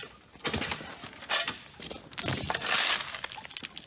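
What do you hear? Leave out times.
Repeated kick-starting of an E-Ton two-stroke ATV.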